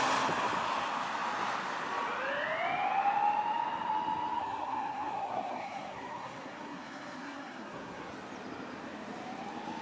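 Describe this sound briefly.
Police car siren on wail.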